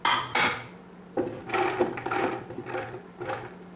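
Two sharp knocks as a plate is set down on the stone countertop, then fresh-cut corn kernels tipped and pushed by hand from a bowl into a blender jar, an irregular soft patter and scraping.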